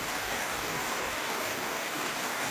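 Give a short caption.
Fast-flowing floodwater rushing through a street, a steady loud rush of water.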